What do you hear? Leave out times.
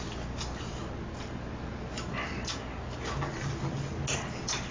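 Eating sounds: irregular clicks and taps of chopsticks against plastic takeout tubs.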